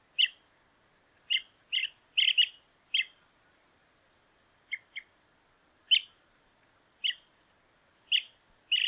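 Chestnut-headed bee-eater calling: about a dozen short high calls at irregular intervals, some single and some in quick pairs.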